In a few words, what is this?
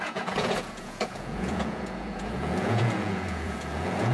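van engine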